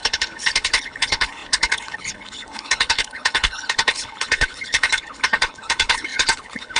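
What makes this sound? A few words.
chisel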